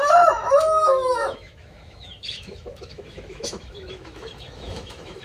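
Rooster crowing: a long, wavering crow that ends about one and a half seconds in, followed by much quieter clucking.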